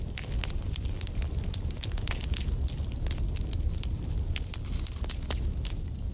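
Oil with spice seeds crackling and popping in a pan on a portable gas stove: scattered sharp pops at an uneven pace, over a low steady rumble.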